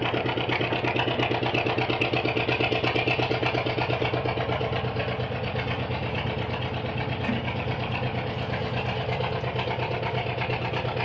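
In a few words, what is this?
boat engine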